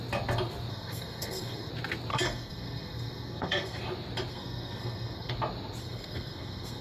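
Metal clinks and knocks from a hand wrench working a bolt on a boat trailer's steel bow-stop and winch stand: a few sharp separate strikes, the loudest a little under two and a half seconds in, with another about three and a half seconds in.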